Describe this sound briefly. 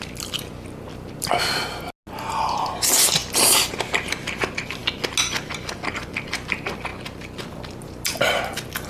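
Close-miked chewing of kimchi fried rice with bulgogi, in irregular bursts, mixed with a spoon scraping and clicking against a coated grill pan.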